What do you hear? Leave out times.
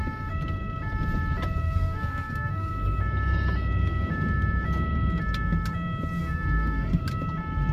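Ambulance siren in two-tone mode, alternating between a high and a low note, heard from inside the moving ambulance over the low rumble of its engine and tyres on the road.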